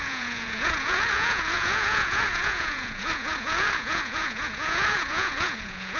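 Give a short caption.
Small two-stroke nitro glow engine of a 1/8-scale RC8B off-road buggy, heard close up from on board. It revs up and down continually under throttle, and several times drops back to a low idle before revving again.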